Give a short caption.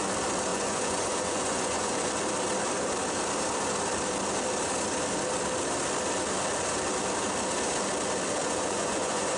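Douglas DC-7's radial piston engines running steadily at low power while the aircraft taxis, heard from inside the cockpit.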